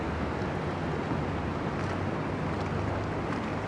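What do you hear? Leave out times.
Steady rush of river water flowing through whitewater rapids.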